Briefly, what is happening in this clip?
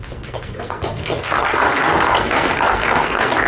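Audience applauding.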